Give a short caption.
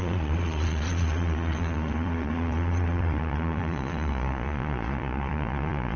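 Car driving along a paved road, heard from inside the cabin: a steady low rumble of engine and tyre noise with road hiss.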